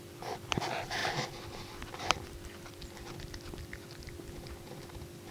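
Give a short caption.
A pet chewing and biting into a fresh chekhon (sabrefish).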